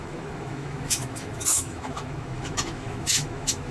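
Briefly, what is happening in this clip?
Screwdriver tip prying and scraping along the edge of an induction cooker's glass top where it meets the plastic body frame: a string of irregular sharp clicks and short scrapes over a low steady hum.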